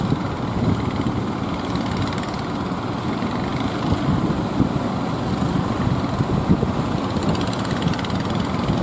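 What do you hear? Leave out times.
Engines of motorised outrigger fishing boats running hard as the boats push out through breaking surf, over the steady rush of waves.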